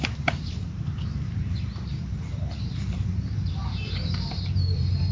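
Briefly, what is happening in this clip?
Hand-weeding of potted plants: scattered crackles and rustles as grass is gripped and pulled from the soil, over a steady low rumble on the microphone.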